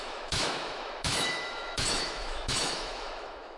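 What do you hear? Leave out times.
A 9mm Glock-pattern pistol, a Polymer80 build with a Grey Ghost Precision slide, fired at a steady, unhurried pace.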